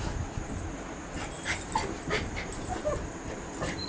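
Small dogs playing on a bed: a few short, faint whimpers and yips among the scuffling of paws and bodies on the bedding.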